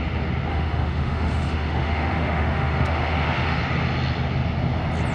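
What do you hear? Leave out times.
A Boeing 747-8F's four GEnx turbofans running at high power on the runway, a steady jet noise with a low hum.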